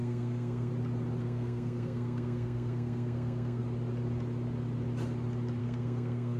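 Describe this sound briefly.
Steady low electrical hum over a faint hiss, with a few faint ticks.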